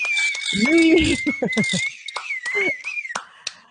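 A person clapping hands in celebration, with a short burst of cheering or laughing voice about a second in, over a steady high tone that stops a little after three seconds.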